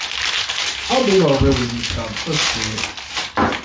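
Plastic candy wrappers being torn open and crinkled as several people unwrap peanut butter cups at once, a dense run of crackling.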